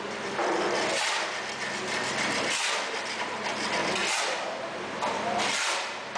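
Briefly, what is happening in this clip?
Steel shovel scraping over a tiled floor and digging through a pile of dry refractory powder in repeated strokes, turning the mix over.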